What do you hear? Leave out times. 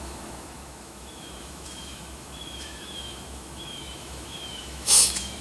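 A bird calling over and over in short, falling chirps, over a steady low rumble.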